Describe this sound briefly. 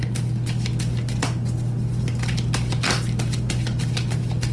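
A deck of oracle cards being shuffled by hand: a run of light card clicks and riffling.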